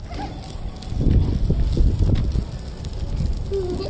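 Wind buffeting the microphone in gusts, a low rumble that is loudest between about one and two and a half seconds in.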